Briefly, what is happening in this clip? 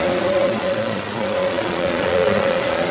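Dyson DC04 upright vacuum cleaner running as it is pushed over carpet: a steady motor whine over the rush of air, swelling slightly with the strokes.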